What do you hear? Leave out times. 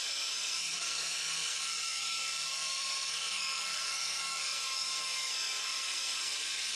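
Walkera 4#1 micro electric RC helicopter hovering, its small electric motors and rotors making a steady high whine that dips slightly in pitch a few times. The owner notes that the motor sound changed after a crash.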